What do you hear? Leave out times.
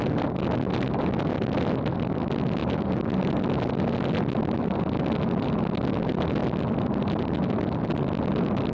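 Steady rush of wind over a bike-mounted action camera on a road bicycle descending at about 30 mph, mixed with tyre and road noise.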